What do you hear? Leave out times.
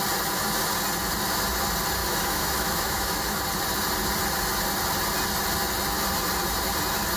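Pink-noise test signal played at high level through a car audio system's Gramond 3-way component speakers and subwoofer for real-time-analyzer tuning, heard inside the car cabin.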